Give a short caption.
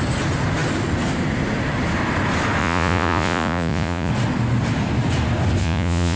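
Double-stack intermodal freight cars rolling past close by: a steady heavy rumble of steel wheels on rail, with a run of clickety-clack clicks as the wheels pass over rail joints.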